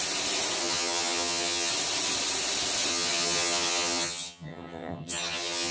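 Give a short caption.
Fiber laser tube-cutting machine cutting 10 mm stainless steel tube: a loud, steady hiss from the assist-gas jet at the cutting head.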